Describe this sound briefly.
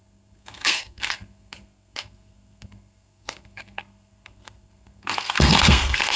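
Small plastic baking-soda container from a science kit being handled and worked at to open it: several short bursts of crinkling and crackling plastic with faint clicks between.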